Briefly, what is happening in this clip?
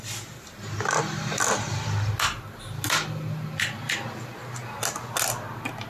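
Irregular sharp plastic clicks and handling rustle from a FlySky FS-i6S radio control transmitter being handled: its gimbal sticks moved and its toggle switches flicked.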